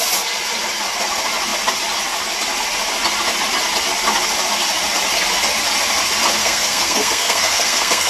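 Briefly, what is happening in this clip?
Large vertical band saw cutting lengthwise through a thick log: a steady hissing rasp of the blade in the wood over the machine's running noise.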